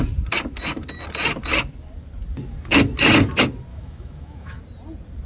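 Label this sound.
car suspension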